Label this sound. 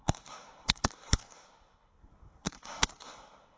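pistol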